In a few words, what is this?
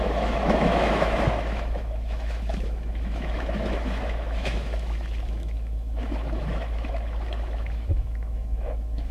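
ambient noise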